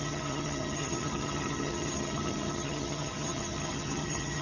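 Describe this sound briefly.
Steady jet whine over a broad rumble from an Airbus A320 during pushback by a tow tug, holding an even level throughout.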